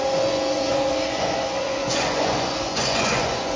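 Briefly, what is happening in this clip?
Monark roll-fed thermoforming machine running: a steady mechanical hum of motors and pumps with several tones that switch on and off, broken several times by sharp hisses of compressed air as its pneumatic valves cycle.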